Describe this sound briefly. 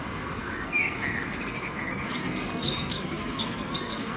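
Songbirds singing in repeated bursts of high chirps and trills over a steady low background hum.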